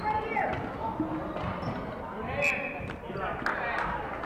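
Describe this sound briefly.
Basketball bouncing on a hardwood gym floor during play, under the steady chatter and shouts of spectators and players in the gymnasium.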